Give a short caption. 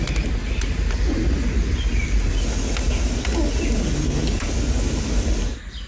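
Birds chirping.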